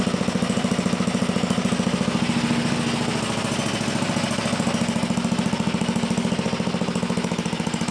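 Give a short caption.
The Honda GX340 single-cylinder engine of a Sears Suburban garden tractor is pull-started cold on choke.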